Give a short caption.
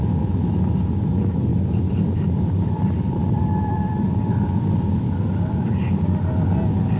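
Dark ambient outro: a steady, heavy low rumble, with faint wavering tones that rise and fall above it now and then.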